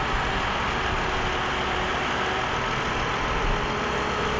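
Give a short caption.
Heavy diesel engine of earthmoving machinery running steadily, its pitch drifting slightly up and down with the load.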